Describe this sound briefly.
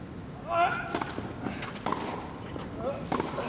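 Tennis rally on a grass court.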